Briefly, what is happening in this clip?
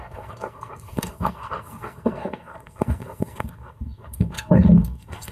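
A dog panting.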